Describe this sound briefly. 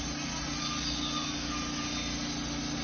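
Wood-Mizer LT35 hydraulic portable sawmill running.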